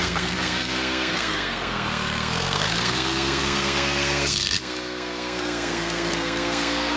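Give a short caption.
String trimmer's small engine running under throttle.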